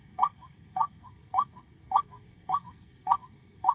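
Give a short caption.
White-breasted waterhen call.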